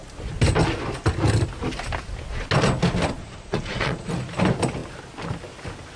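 Knocks and thuds of someone moving around a pickup truck bed and sitting down in a folding camp chair: a handful of footfalls and bumps, with handling noise from the chair and clothing between them.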